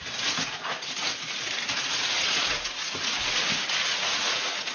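Gift wrapping paper being torn and crumpled off a cardboard box: continuous rustling with many small rips. A short sharp knock near the end.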